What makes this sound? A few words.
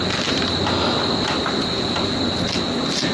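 masking tape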